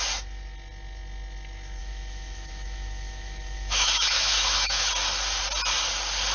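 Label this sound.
airbrush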